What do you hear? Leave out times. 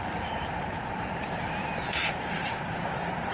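A person doing burpees on a concrete patio, with scattered sharp taps of hands and shoes on the slab over steady outdoor background noise.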